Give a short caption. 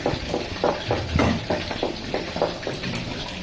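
Chicken lollipops deep-frying in hot oil in an iron kadai: a steady sizzle.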